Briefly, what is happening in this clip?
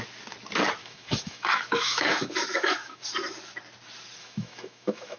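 Kitchen knife and bamboo cutting board being handled, with a paper towel wiped across the board.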